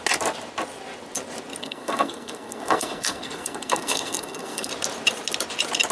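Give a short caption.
Irregular light metallic clicks and clinks from hands working the choke solenoid and its linkage loose on a Johnson 15 HP outboard.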